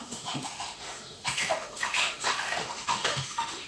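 Staffordshire bull terrier crunching and chewing chunks of raw cucumber from a metal bowl, in irregular crunches about three a second.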